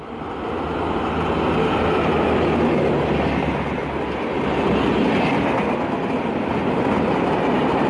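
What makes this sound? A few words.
passing train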